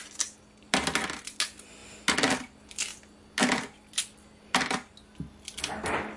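Cooked crab shell cracking and snapping as the legs are broken off the body by hand: a string of sharp cracks, roughly one or two a second.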